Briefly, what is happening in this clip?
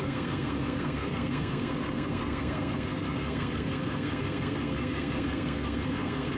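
Indesit front-loading washing machine running with a steady hum as the drum turns through a tub full of foam: a suds lock, where too much detergent foam holds the machine back from spinning.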